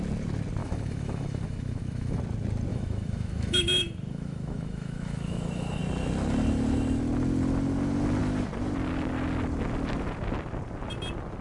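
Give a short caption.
Motorcycle engine running on the move in road traffic.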